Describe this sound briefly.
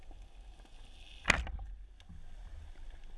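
Muffled underwater sound through a GoPro's waterproof housing: a low, steady water rumble with scattered clicks and knocks.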